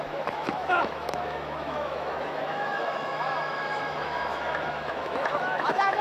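Cricket stadium ambience: a steady crowd murmur with faint distant voices. Three sharp knocks come in the first second and a half, among them the bat hitting the ball.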